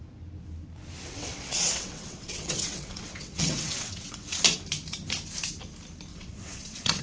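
Keys jangling and clicking as a key is brought up and worked into the elevator's priority-call key switch, with irregular handling rustle. There are several sharp clicks, the loudest about two-thirds in and another near the end.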